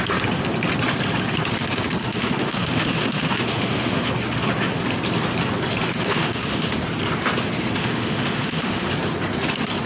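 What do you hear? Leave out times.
Fast, continuous typing on a Logitech computer keyboard: a steady patter of key clicks.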